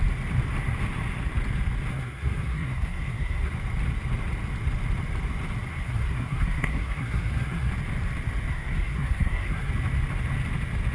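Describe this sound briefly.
Wind buffeting a GoPro camera in its housing on a moving Honda CBR250R, with the bike's 249 cc single-cylinder engine running underneath at a steady pace.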